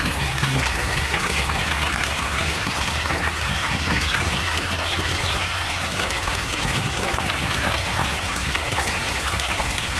Ukraine / Vinnytsia / project Alley 12,7 / sound #8 / the sound of the river
Вінницька область, Україна, 27 June 2020